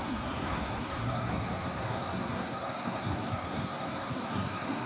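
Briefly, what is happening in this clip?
A muddy river in flood rushing past in spate, a steady, unbroken noise of fast water.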